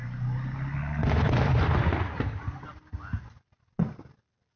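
Aerial fireworks shells bursting: a loud rumbling boom with a dense burst of crackle a little over a second in, fading by about three seconds, then another sharp bang about four seconds in.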